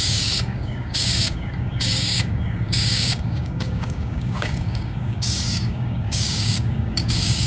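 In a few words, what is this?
spray can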